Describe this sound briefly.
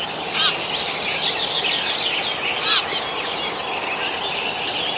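Many wild birds singing together.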